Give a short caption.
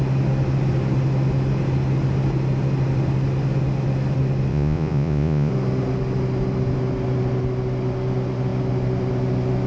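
Jet ski engine running at a steady speed, one even motor note with a low rumble of water and wind beneath it.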